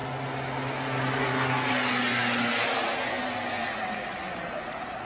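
A motor vehicle driving past. The engine hum and tyre hiss build to a peak about halfway through, then fade away.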